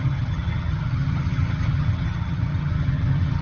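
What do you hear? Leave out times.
Off-road 4x4 engine running under load as it crawls an obstacle, the revs climbing and falling a couple of times over a steady low drone.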